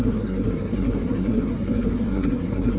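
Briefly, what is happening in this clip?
Subaru WRX STI's turbocharged flat-four, fitted with an FP Blue turbo and running on E85, idling steadily after a cold start.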